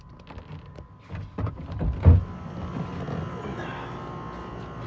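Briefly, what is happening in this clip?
A vehicle door is unlatched and pushed open with a few clicks and knocks.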